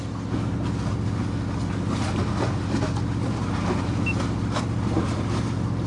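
An engine runs steadily with a low, even hum, with a few faint ticks over it.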